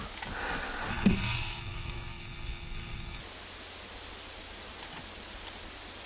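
A single sharp computer mouse click a little under one and a half seconds in, then a few faint clicks later on, over a steady low hiss.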